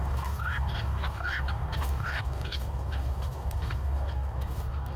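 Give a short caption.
A flock of 15-week-old guinea fowl calling, many short scattered chirps over a low steady rumble.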